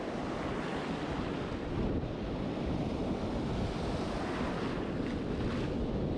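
Ocean surf breaking and washing up the beach in a steady rush, swelling a little about two seconds in, with wind buffeting the microphone.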